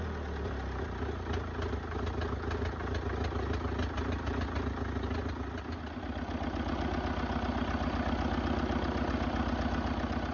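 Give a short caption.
The 220 cubic inch four-cylinder diesel engine of a 1960 Fordson Super Major tractor running steadily.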